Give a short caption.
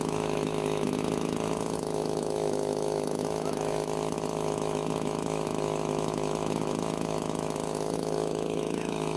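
DLE-35 single-cylinder two-stroke gasoline engine of a large RC model plane, running steadily on the ground at low throttle.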